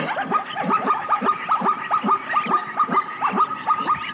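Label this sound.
animal calls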